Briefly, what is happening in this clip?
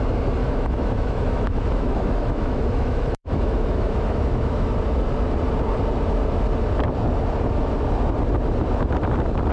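2015 Yamaha MT-07's parallel-twin engine running steadily under way.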